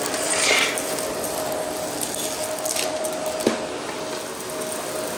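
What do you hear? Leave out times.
Shark Navigator upright vacuum running with a steady motor whine while picking up small debris off a bare concrete floor; its brushroll crunches and crackles as it hits the debris, giving scattered sharp clicks.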